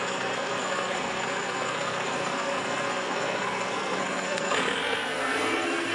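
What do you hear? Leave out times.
Vehicle engine running steadily, heard from inside the cab.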